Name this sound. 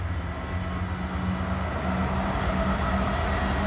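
train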